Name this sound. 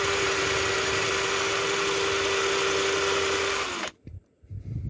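power drill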